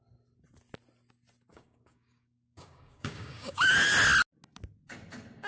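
A teenage boy's loud, high-pitched scream of excitement lasting about half a second, about three and a half seconds in, starting from a rougher shout just before it: a celebration as the last basketball shot goes in. Before it, quiet with one faint sharp knock about half a second in.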